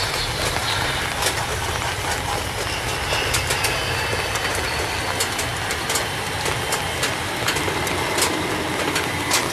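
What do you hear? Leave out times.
Jet engines of a twin-engine Sukhoi Flanker fighter passing on landing.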